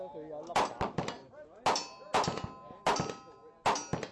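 Gunfire on a shooting range: about seven sharp shots at an uneven pace. Several are followed by the ringing clang of struck steel targets.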